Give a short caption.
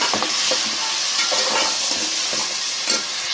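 Meat bones frying in hot oil and spice masala, sizzling steadily as they are stirred, with scattered clicks of the utensil against the pot.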